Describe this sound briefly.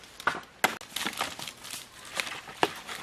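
Dry palm stems and leaves cracking and snapping as they are broken and pulled out by hand, with crackling rustle of dry undergrowth between the irregular sharp snaps.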